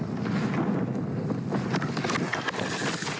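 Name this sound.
wind noise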